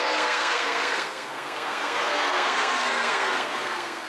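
Stock cars racing past on a short oval, engines at speed. The sound swells twice, about three seconds apart, and the engine pitch drops as each group goes by.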